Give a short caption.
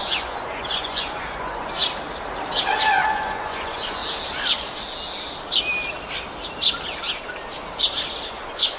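Birds chirping over a steady high-pitched tone.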